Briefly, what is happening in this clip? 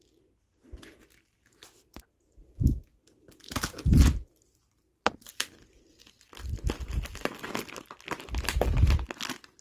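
Clear plastic packaging crinkling and tearing as it is pulled off a bundle of folded fabric storage bags.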